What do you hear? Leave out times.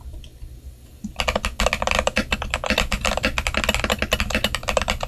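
Redragon K530 mechanical keyboard with Gateron Milky Yellow linear switches and XDA dye-sub PBT keycaps, dampened with the Tempest mod, switch pads and felt, typed on continuously.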